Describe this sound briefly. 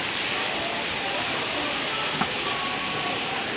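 Tteokgalbi patties frying on an oiled flat-top griddle, a steady sizzle.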